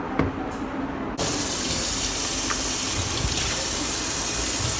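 Kitchen tap running hard into a stainless-steel sink, the stream splashing over a green bell pepper being rinsed under it. The water starts abruptly about one and a half seconds in, after a quieter stretch with a single click.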